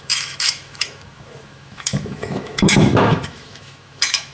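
Metal parts and hand tools being handled: a handful of separate clinks and knocks as an aluminium bracket with an air manifold and wrenches are picked up and set down, the loudest a clatter about three seconds in.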